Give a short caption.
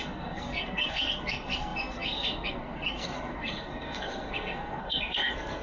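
Himalayan bulbul (white-cheeked bulbul) singing.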